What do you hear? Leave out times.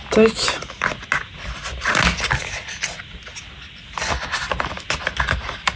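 Acrylic paint marker and its plastic storage box being handled: a series of sharp plastic clicks and taps.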